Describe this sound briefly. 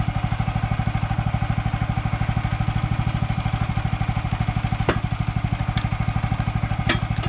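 Hud-Son Oscar 428 sawmill's small engine idling steadily, with a few sharp knocks as a cant hook turns a log on the mill's steel track.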